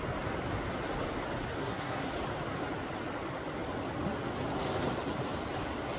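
Lake Superior surf breaking along the shore in a steady rush, with wind buffeting the microphone in low rumbles.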